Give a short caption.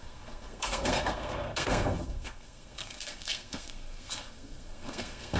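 Irregular clicks and knocks of objects being handled and moved about.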